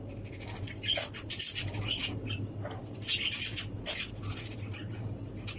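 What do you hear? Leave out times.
Knife slicing tomatoes on a ceramic plate: short scrapes and clicks as the blade cuts through and meets the plate.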